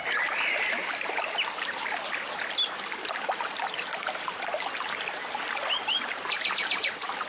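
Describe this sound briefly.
Water running steadily from a brass fountain tap, with birds chirping on and off.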